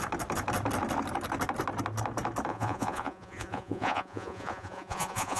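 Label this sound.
ratchet wrench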